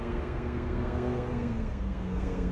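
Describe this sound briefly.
Road traffic on a busy city street: a steady low rumble of engines and tyres.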